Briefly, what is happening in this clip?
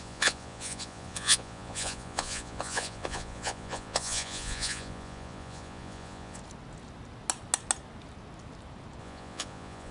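Food sizzling in a pan.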